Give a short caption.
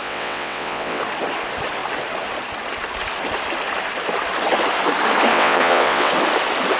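Small waves washing in over shallow sand at the water's edge.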